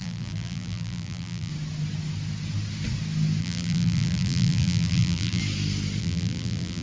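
A motor vehicle's engine running steadily, swelling louder for a couple of seconds around the middle before easing back.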